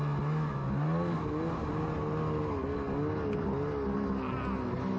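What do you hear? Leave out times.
Ski-Doo snowmobile engine running.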